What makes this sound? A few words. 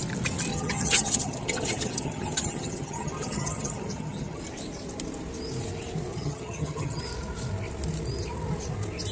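water splash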